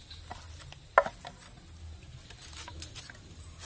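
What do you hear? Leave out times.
Machete blade scraping and chopping leftover roots and soil off a banana corm, in short irregular strokes.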